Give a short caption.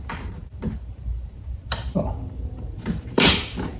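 Hands working on the underside of a car seat: rustling of padding and fabric and light plastic knocks.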